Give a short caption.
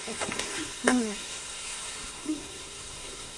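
Chopped onions sizzling in hot oil in a nonstick kadai while a spatula stirs and scrapes them.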